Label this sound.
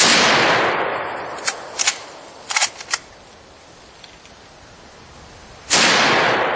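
rifle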